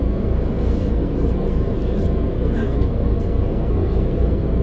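Mercedes-Benz Citaro articulated city bus under way, heard from inside the cabin: steady engine drone and road noise with a low pulsing hum and occasional light clicks and rattles.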